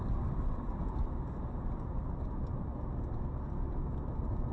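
Steady road and engine noise of a moving car, heard from inside the cabin, with a low rumble throughout.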